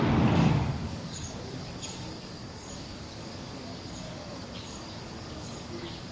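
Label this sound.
car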